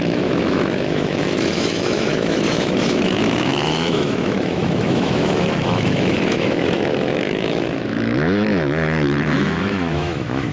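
Dirt bike engines revving, their pitch rising and falling with the throttle; near the end one engine swells up and down in pitch several times.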